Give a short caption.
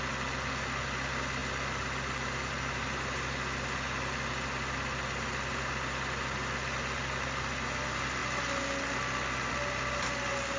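CAT E120B hydraulic excavator's diesel engine running steadily with a deep, even hum.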